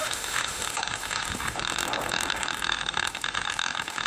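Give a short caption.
Handcycle rolling along a rough road, its chain and frame rattling with a constant run of small clicks over the steady rumble of the tyres.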